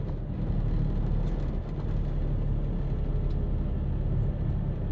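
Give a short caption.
Semi-truck's diesel engine running steadily while driving down the road, with a low drone and road noise.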